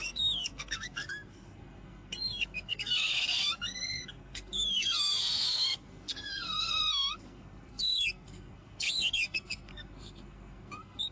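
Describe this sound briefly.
Asian palm civet (musang) calling.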